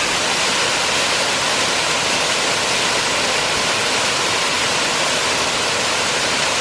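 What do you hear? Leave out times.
Waterfall pouring down a rocky ravine and splashing onto rocks: a loud, steady, even rush of water.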